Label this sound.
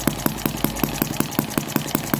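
model engine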